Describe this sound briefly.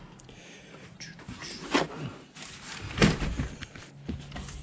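Handling noise.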